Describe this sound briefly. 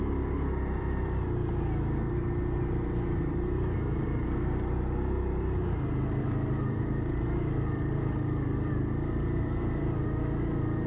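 ATV engine running steadily while riding along a trail, its pitch rising and falling a little with the throttle.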